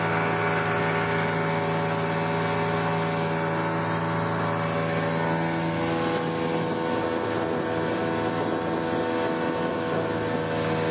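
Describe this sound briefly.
Twin outboard motors, a Yamaha 25 and a 15, running steadily at cruising speed as they drive a small wooden boat across open sea, with water rushing past the hull beneath the drone.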